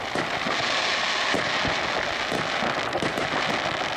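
Aerial fireworks going off in a continuous barrage: dense crackling with frequent sharp bangs scattered through it.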